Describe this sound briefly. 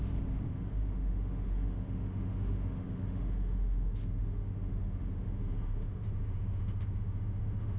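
Semi-truck's diesel engine running steadily at low speed, heard from inside the cab as a low drone.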